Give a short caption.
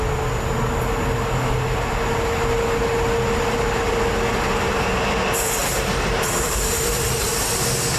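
Freightliner Class 66 diesel locomotive, with its two-stroke EMD V12 engine, hauling loaded hopper wagons as it approaches and draws close; its rumble and engine note grow steadily louder. A steady whine runs under it. The sound starts after a brief silence.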